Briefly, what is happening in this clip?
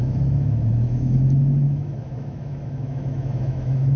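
Car engine and road noise heard from inside a moving car: a steady low hum whose pitch rises and falls a couple of times as the car speeds up and slows.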